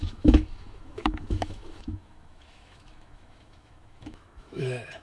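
Several sharp knocks and thumps with a low rumble in the first two seconds, the loudest about half a second in, from the camera and a sneaker being handled and bumped in a hurried move. After that come fainter scrapes and taps.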